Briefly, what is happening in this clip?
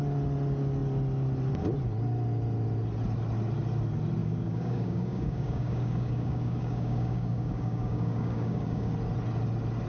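The inline-four engine of a 2019 Honda CBR650R running under way through a Mivv GP Pro slip-on exhaust.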